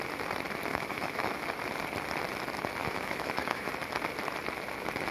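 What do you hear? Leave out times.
Heavy rain falling steadily, a dense, even hiss of drops that does not let up.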